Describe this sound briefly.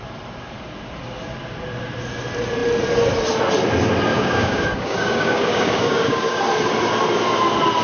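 JR West 321 series electric train arriving.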